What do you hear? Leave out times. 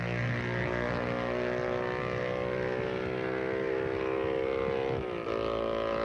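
Racing motorcycle engines running hard at high revs as bikes pass.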